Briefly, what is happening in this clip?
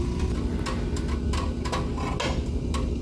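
A steady mechanical hum with a few sharp clicks.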